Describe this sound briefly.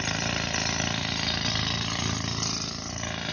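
Pneumatic rock drills hammering continuously into stone, fed by a tractor-driven Atlas Copco air compressor whose engine runs steadily underneath.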